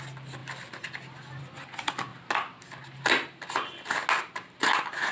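Cardboard and paper packaging from a phone box being handled and opened: rustling with a run of short, sharp crinkles and taps, starting about halfway through and getting busier toward the end.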